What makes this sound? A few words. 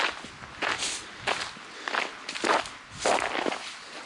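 footsteps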